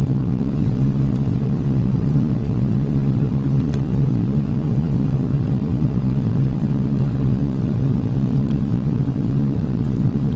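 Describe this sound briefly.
Steady, loud cabin rumble of an Airbus A330-200 airliner in flight: engine and airflow noise heard from inside the passenger cabin.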